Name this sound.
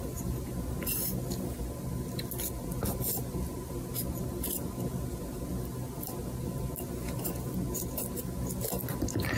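hand handling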